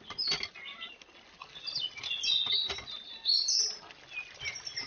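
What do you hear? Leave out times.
Small birds chirping.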